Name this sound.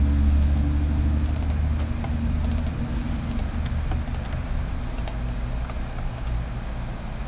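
computer mouse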